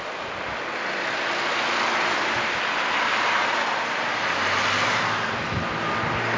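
Diesel engine of a railway engineering vehicle running over a broad rushing noise, with a steady low engine hum coming in about halfway through.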